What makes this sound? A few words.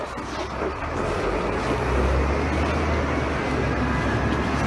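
wheel loader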